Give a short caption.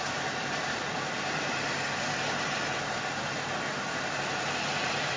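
Steady low hum with an even hiss of background noise and no distinct events.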